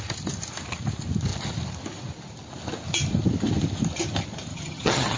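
Dried palm fronds burning in an open fire, crackling and popping over a low rumble, with a louder rush of noise about five seconds in.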